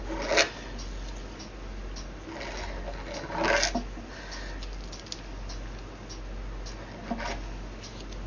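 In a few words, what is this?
stick scraping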